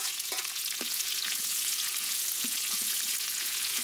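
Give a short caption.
Chopped dried red chilies, onion and lemongrass frying in hot oil in a large aluminium wok, stirred with a metal spatula.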